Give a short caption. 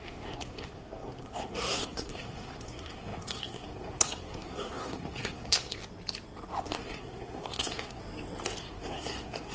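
Close-up eating sounds: a person chewing fried instant noodles, with crunchy bites of raw cucumber and irregular wet smacks and clicks.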